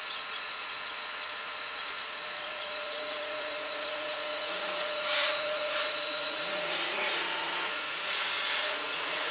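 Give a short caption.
Machinery noise of a car ferry making its approach, played at four-times speed so it comes out as a steady mechanical whine.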